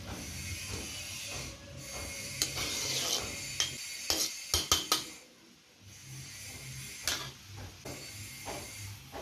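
A long metal spoon stirring a simmering stew in a large metal wok, scraping and clinking against the pan, with a quick run of sharp clinks about three and a half to four and a half seconds in. A steady hiss runs underneath.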